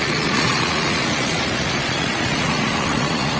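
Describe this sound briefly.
Busy city road traffic.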